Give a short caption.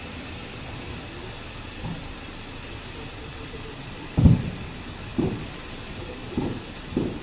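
Distant fireworks bursting.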